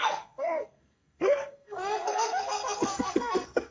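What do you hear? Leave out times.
Baby laughing in a run of short, breathy bursts of belly laughter.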